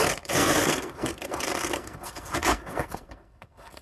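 Hook-and-loop (Velcro) tearing as a swappable tool-pocket panel is pulled out of a Veto Pro Pac Tech Pac Wheeler tool backpack. Two loud rips come in the first second or so, then shorter crackling tears that die away after about three seconds.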